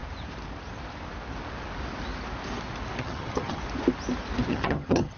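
Steady rain pattering on the pond's surface, with several short splashes from about three seconds in, the loudest near the end, as a large hooked crucian carp thrashes at the landing net.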